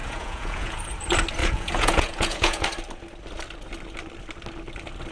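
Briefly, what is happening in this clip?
Giant Reign X1 full-suspension mountain bike riding down a rough dirt trail: tyres rumbling over the ground while the chain and frame rattle and clatter, in louder bursts over the bumpier stretches, with a steady hum underneath.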